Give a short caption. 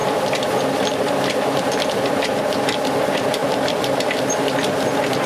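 Old wooden belt-driven rice mill running steadily: a constant mechanical hum with a dense, fast, irregular ticking over it.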